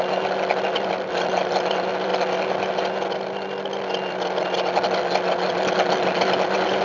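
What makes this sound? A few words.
quadcopter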